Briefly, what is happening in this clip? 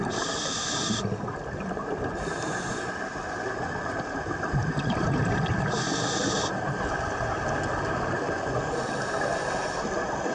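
Scuba diver breathing through a regulator underwater.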